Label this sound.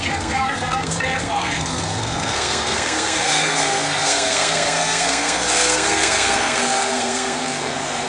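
drag race car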